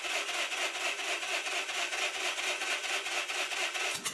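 Wisconsin THD two-cylinder air-cooled engine running fast and unloaded, a loud, rapid, even rasping beat: the engine is running away at high speed. Its note changes abruptly near the end.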